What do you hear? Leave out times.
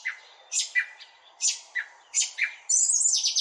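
Small birds chirping and twittering in quick, high, short calls and trills, many overlapping, with brief gaps between bouts.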